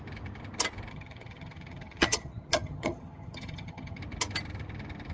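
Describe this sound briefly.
Kaeser M20 diesel-driven portable screw compressor running at idle, a steady low rumble with a faint rapid ticking. Several sharp clicks come through it.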